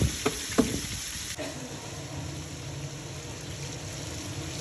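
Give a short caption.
Shallots sizzling in oil in a huge aluminium cooking pot, stirred with a long wooden paddle that knocks against the pot now and then.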